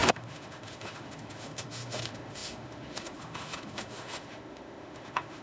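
Masking tape being laid and pressed down by hand onto a protective sheet over a guitar body: a brief louder rustle at the start, then faint crinkling and light taps, with one sharper tick about five seconds in.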